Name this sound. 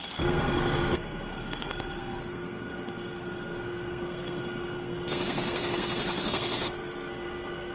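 helicopter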